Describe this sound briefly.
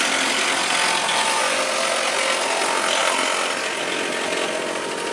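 OO gauge model Class 156 multiple unit running along the track: the small electric motor whirring and the wheels rolling on the rails, a steady sound that grows gradually fainter.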